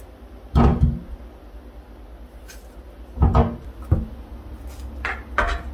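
Kitchen handling sounds at a stainless steel sink: colanders and a knife knocking against the steel, four dull knocks, the loudest about half a second in, with light clicks between.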